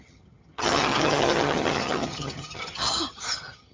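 A sudden loud crash from the film's soundtrack, around an old car, starting about a second in and running on for about two seconds, followed by two shorter noisy bursts near the end.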